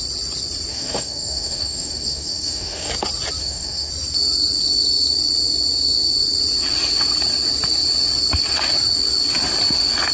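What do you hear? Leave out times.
Insects chirring in a steady, high-pitched chorus, with scattered soft knocks and rustles.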